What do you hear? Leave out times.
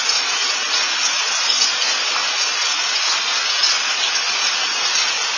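Steady rain falling, an even hiss with faint scattered patters, heard through an outdoor security camera's microphone.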